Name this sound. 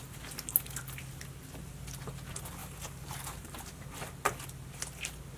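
slime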